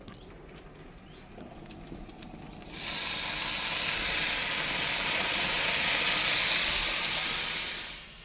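Bacon strips sizzling on a hot grill plate: a loud, even hiss that starts suddenly about three seconds in and fades out about five seconds later, after a few faint clicks.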